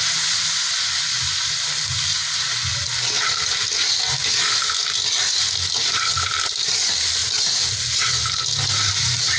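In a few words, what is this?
frying food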